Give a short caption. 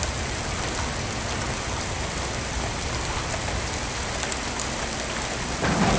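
Thick tomato sauce sizzling in a steel pot while a wooden spatula stirs it, a steady crackling hiss.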